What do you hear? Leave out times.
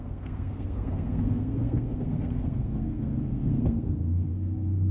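A 4x4's engine working hard, heard from inside the cabin as it drives through shallow river water.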